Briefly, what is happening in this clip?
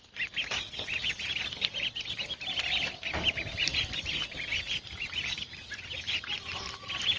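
A group of ducklings peeping continuously in rapid, high overlapping chirps as they swim.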